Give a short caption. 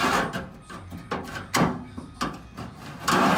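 Screwdriver tip scratching along the sheet metal of a Chevy truck bed, scribing a cutting line.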